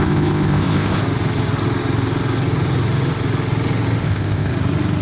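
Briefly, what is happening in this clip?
Small Honda motorcycle engine running steadily at low speed, heard from the rider's seat, with the engines of other motorcycles close by.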